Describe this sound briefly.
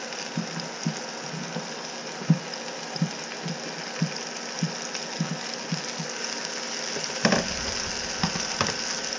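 Chopped mushrooms frying in hot oil in a pan.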